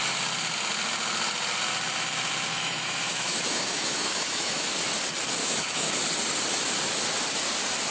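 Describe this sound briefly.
V8 diesel engine running with its variable-geometry turbo commanded up.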